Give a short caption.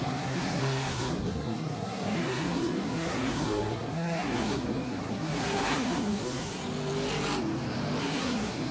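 Several Brisca F1 stock cars' V8 engines racing round the oval, the engine note rising and falling as cars accelerate and pass.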